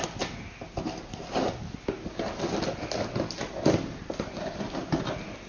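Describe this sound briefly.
Scissors slitting the packing tape along a cardboard box's seam: a run of short, irregular scrapes and clicks as the blade drags and jabs through tape and cardboard.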